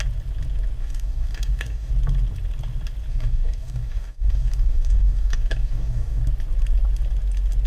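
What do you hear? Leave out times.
Muffled underwater sound picked up through a camera's waterproof housing: a steady low rumble of moving water, with scattered faint clicks.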